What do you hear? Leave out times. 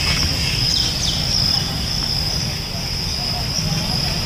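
Insects, crickets or similar, keeping up a steady high-pitched drone over a low rumble.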